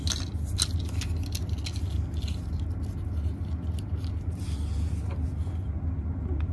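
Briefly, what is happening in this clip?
Light clicks and scrapes of thin electrical wires being handled and twisted by hand, over a steady low background hum.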